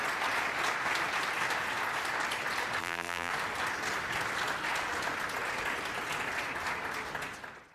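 Large audience applauding steadily, a dense patter of many hands clapping, which fades out and cuts off near the end.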